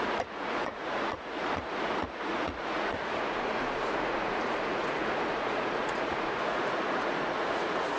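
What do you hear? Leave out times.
An axe hammering a sharpened wooden stake into the ground beside a log.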